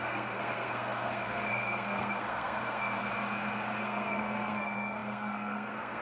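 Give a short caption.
Britânia BLQ1350 Turbo Inox 1200 W six-blade blender running continuously, blending carrot cake batter of oil, eggs, carrot and sugar. Its motor pitch rises slightly.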